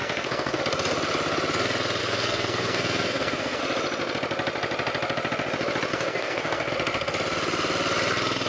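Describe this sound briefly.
Coleman CT200U mini bike's 200cc single-cylinder engine running under a rider, with rapid firing pulses.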